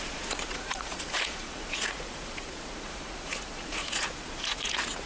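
Knife cutting elk hindquarter meat and connective tissue away from the pelvic bone: faint, irregular crisp crunches and clicks.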